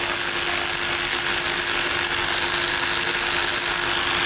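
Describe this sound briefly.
12-volt cordless electric ratchet wrench running under power, unscrewing a bolt from a steel machine panel. A short burst of the motor comes first.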